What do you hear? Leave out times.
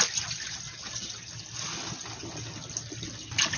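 Shallow pond water splashing and trickling as tilapia are scooped with a hand net, with irregular splashes throughout.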